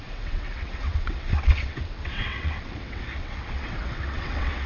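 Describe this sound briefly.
Snowboard sliding and carving through soft snow.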